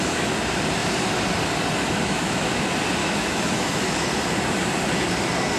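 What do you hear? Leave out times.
Airbus A320 jet engines running steadily at taxi power, an even rushing hum with no change in level.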